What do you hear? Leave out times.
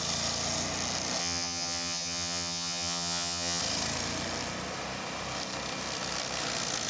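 Vermeer S800TX mini skid steer's engine running under load while the Branch Manager 38 Special hydraulic stump grinder wheel grinds into a large maple stump: a steady, loud mix of engine and cutting-wheel noise.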